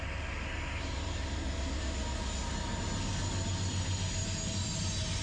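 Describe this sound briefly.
Two Norfolk Southern diesel locomotives at the head of a double-stack intermodal train run past close by at speed.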